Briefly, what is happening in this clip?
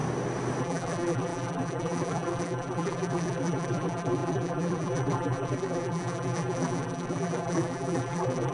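Sandblaster in a blast cabinet: a steady hiss of compressed air and abrasive blasting a glass panel to frost it, over a steady hum.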